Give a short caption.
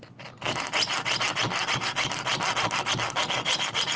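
Jeweler's piercing saw with a fine blade cutting out the crossings of a clock wheel blank in fast, even strokes.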